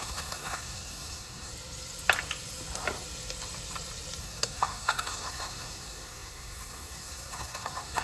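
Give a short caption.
Masala frying in oil in an aluminium pressure cooker on a gas burner, a steady sizzle just after salt and chilli have gone in. A metal ladle clinks and scrapes against the pot several times as it is stirred.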